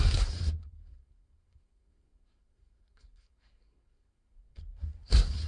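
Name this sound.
impact wrench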